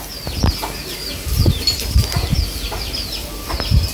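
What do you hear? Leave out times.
Birds chirping: a steady run of short, high, falling chirps.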